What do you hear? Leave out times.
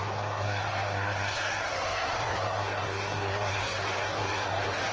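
Four Rolls-Royce AE 2100D3 turboprop engines of a C-130J-30 Super Hercules running steadily as it taxis past on the runway: a deep, steady propeller hum under a broad rush of engine noise.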